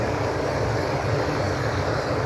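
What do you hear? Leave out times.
Water-well drilling machinery running steadily while a jet of water and air gushes up out of the freshly drilled borehole, a continuous mix of engine hum and rushing water.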